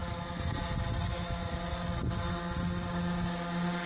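A quadcopter with four T-motor 650 kV motors spinning 12x6 Graupner E propellers, flying low. Its propellers make a steady, multi-tone whirring hum, with wind buffeting the microphone underneath.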